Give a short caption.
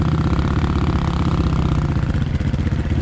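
Off-road vehicle engine revving up and down, its pitch rising and falling repeatedly.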